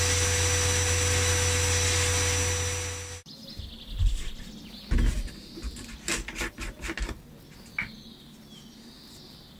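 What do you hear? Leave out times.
Media blasting cabinet running: a steady loud hiss of abrasive blasted from the gun nozzle onto the steel charger case, with a low hum that drops in and out several times.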